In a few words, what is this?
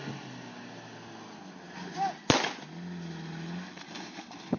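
rifle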